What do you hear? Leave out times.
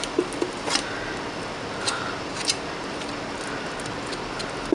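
Metal palette knife scraping heavy acrylic gel across a plastic stencil on a panel: irregular short scrapes and clicks.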